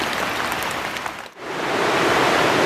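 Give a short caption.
Rushing river water running over rocks, in a string of separate recordings joined by brief fades. Three stretches of loud steady rushing alternate with quieter stretches of softer water noise that carry scattered light ticks.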